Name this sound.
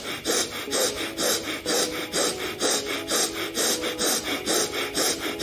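breathing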